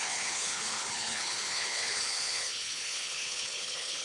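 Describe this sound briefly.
Corded angle grinder with a thin cut-off wheel running at speed and grinding along a metal edge, a steady high whine over a hiss.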